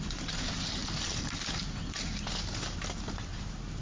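Wood cooking fire crackling under a wire grill rack, with irregular sharp ticks and pops.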